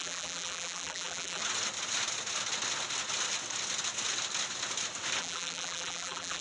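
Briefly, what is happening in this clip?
Heavy hailstorm: hailstones and rain pelting down onto a road and the ground around it, a loud, steady, dense patter of countless small impacts.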